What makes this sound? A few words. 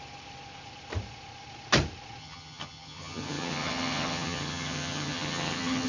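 car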